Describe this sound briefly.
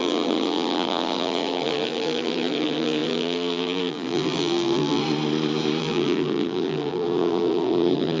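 Small go-kart engines revving up and down over and over as the karts accelerate and lift off through the corners of an ice track, with a few abrupt breaks.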